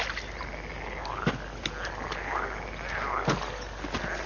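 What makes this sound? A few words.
frog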